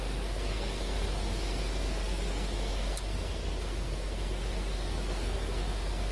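Wind blowing across the microphone as a steady low rumble over the continuous noise of surf breaking on the beach. Two faint ticks, one just after the start and one about halfway through.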